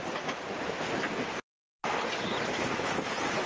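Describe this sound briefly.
Chepe passenger train running along the track, heard from an open window of a moving car: steady wheel-and-rail noise with clickety-clack over the rail joints and rushing air.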